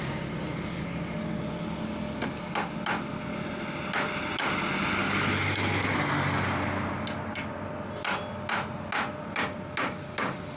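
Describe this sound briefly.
Claw hammer driving nails into the corner joints of a wooden stand frame of kikar and teak wood: a few separate blows.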